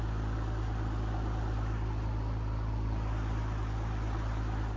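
Fishing boat's engine running steadily as a low drone, with water rushing through the churning wake.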